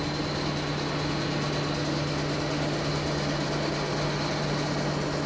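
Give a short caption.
Shaking-table test rig running a sweep excitation.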